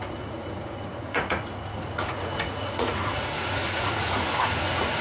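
Chopped bottle-gourd peel and potato sizzling as they fry in oil in a nonstick kadhai, the hiss growing louder. A metal ladle scrapes and taps against the pan a few times as the vegetables are stirred.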